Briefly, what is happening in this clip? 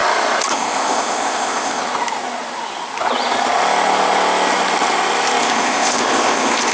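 Scattered knocks and clatter of gear and hull in a small fishing boat, over a steady low hum.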